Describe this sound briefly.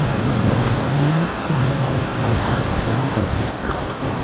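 Brushless electric motor and 7x6 propeller of a Skywalker FPV plane in flight, heard over steady wind rush, its pitch rising and falling again and again as the throttle changes.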